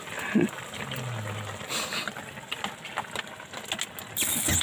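Wok of shrimp, clams and fish in broth simmering: a faint steady hiss with scattered small pops, and a brief loud rush of noise near the end.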